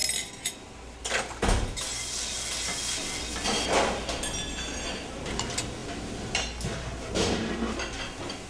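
Dishes, pans and cutlery clattering and knocking at a commercial kitchen's dish station, with several sharp knocks over a steady hiss.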